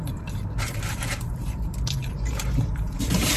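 Close-up eating sounds: a person biting and chewing a burger, with irregular crunching and scraping noises that grow louder near the end, over a low steady hum.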